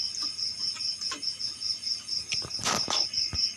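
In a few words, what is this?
insect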